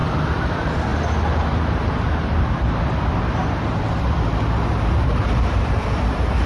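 A truck's diesel engine idling steadily, a low, even hum, with traffic noise around it.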